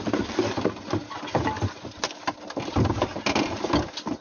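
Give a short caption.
Metal hand tools and bolts clinking and scraping against a tractor's transmission housing over a steady low hum.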